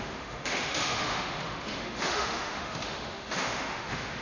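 Badminton racket hits on shuttlecocks, three sharp strikes about a second and a half apart, each trailing into the echo of a large sports hall.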